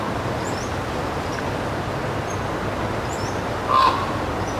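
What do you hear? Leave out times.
Crow cawing: four harsh caws in quick succession.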